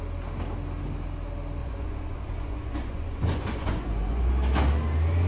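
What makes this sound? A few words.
garbage truck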